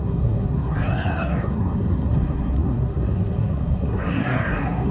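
A cat meowing twice, about three seconds apart; each meow is about a second long and rises then falls in pitch.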